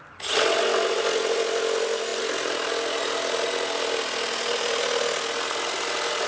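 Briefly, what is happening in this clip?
Makita DJR187 18V brushless cordless reciprocating saw cutting through a wooden board: a few short clicks.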